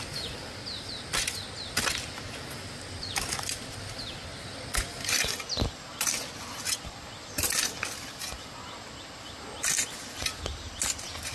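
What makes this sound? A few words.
hoe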